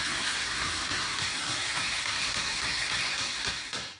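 Steady machinery running with a light, regular ticking about three times a second. Near the end the running noise fades out among a few sharp metallic clanks.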